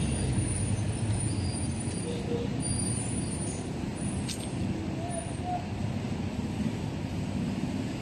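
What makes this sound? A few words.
traffic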